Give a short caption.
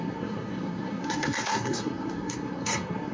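Crunching of a rye crispbread cracker (knäckebröd) being bitten and chewed.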